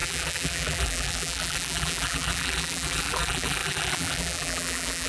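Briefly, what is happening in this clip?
Chicken pieces with caramelized onions and soy sauce sizzling in a frying pan, stirred with a silicone spatula.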